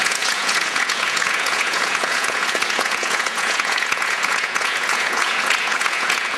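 Audience applauding: dense, even clapping from many hands.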